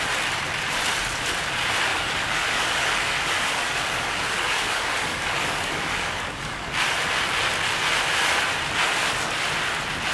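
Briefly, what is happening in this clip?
Heavy wind-driven rain and storm wind pounding a car, heard from inside the cabin.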